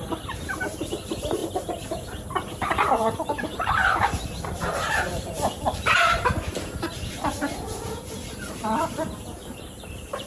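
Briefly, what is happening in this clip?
A flock of chickens clucking in short, scattered calls.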